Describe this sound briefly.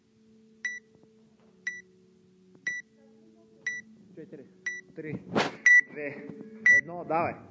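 Workout countdown timer beeping.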